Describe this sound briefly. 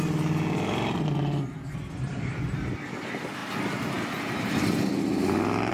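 Car engines revving as vehicles accelerate past one after another.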